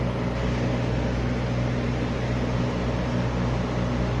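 Steady low mechanical hum with a few held low tones, unchanging throughout.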